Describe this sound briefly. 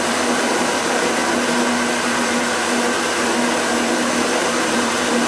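Vacuum cleaner running at full suction through a length of plastic drainpipe: a loud, steady rushing whine over a low hum.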